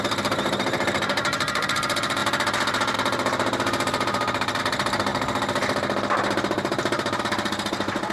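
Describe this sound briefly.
Remote-controlled hydraulic jackhammer pounding concrete in fast, continuous blows.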